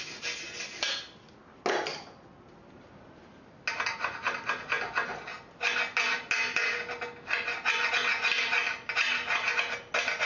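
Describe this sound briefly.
Slag hammer chipping and scraping slag off a fresh flux-core weld bead on a steel I-beam, in quick runs of rasping taps broken by short pauses.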